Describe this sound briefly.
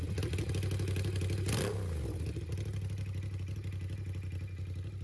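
Ducati SuperSport's 937 cc L-twin idling steadily through an aftermarket Austin Racing exhaust, just after being started.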